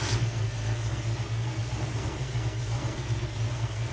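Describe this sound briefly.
A brand new Ford 351 Cleveland V8 firing for the first time.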